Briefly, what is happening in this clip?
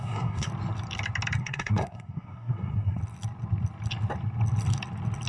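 Fat bike rolling over a snowy singletrack: a steady low rumble from the wide tyres on snow, with the chain and bike rattling and clicking over bumps.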